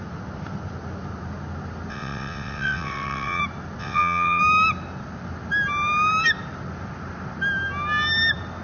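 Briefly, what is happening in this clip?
Bald eagle calling.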